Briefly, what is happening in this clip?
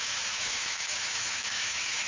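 Eggplant slices and bone-in lamb frying in hot sunflower oil.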